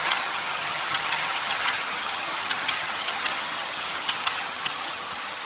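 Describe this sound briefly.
Model railway freight train of Chiki 7000 flatcars rolling past on the track.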